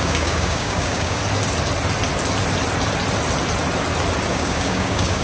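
Heavy rain pouring steadily onto wet pavement.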